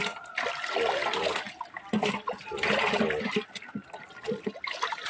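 Water splashing from fish thrashing in a hauled-in drag net and hands working through the catch in shallow pond water, with two bursts of splashing about one and three seconds in.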